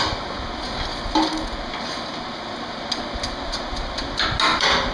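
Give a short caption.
Metal fire poker scraping and clinking against the coal and metal firepot of a coal forge as the fire is stirred.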